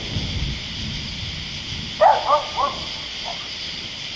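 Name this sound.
dog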